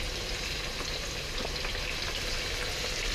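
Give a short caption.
Prawns, beef and fish cake sizzling steadily in a hot oiled wok, a soft even hiss with a few faint clicks.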